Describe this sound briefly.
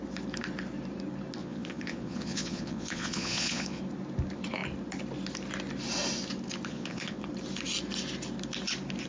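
Small cardboard milk-carton blind box being torn and peeled open by hand: scattered faint tearing and crinkling of the card, over a steady low hum.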